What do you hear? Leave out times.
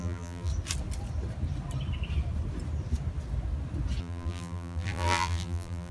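Small clicks and taps of whole fish being handled and pushed onto a bamboo skewer.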